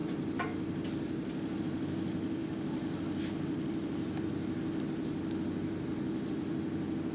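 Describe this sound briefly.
Riverboat's diesel engine droning steadily under way.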